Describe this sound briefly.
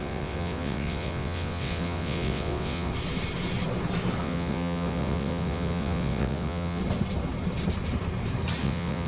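Narrow-gauge steam train on the move, heard from on board: a steady rumble of the locomotive and carriages with wheel clatter on the rails.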